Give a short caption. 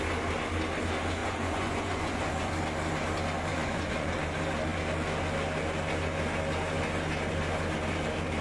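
Tractor engine running steadily, driving a groundnut decorticator (shelling machine), in a continuous loud mechanical drone.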